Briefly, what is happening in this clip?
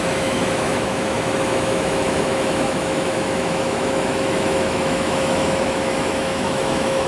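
Jet airliner noise on an airport apron: a steady rushing whine holding one tone, without a break.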